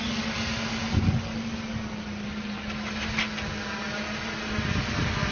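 Brushless electric motors and propellers of a homemade cardboard helicopter-airplane model humming steadily in flight, one held pitch, with wind buffeting the microphone.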